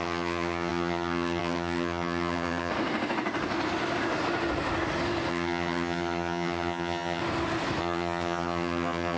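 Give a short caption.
Double-stack intermodal container cars of a freight train rolling steadily past: a continuous rumble and clatter of steel wheels on rail, with a steady low hum running under it.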